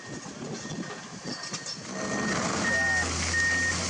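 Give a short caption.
Diesel hydraulic excavators running under load, with rock and stones clattering as the buckets dig.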